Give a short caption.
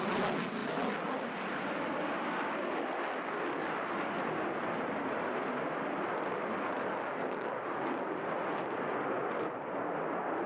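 F-35A's Pratt & Whitney F135 afterburning turbofan, loud jet noise from a fighter in a flying display.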